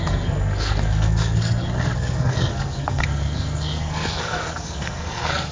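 Irregular footsteps and knocks of handling on a handheld camera, over a steady low rumble.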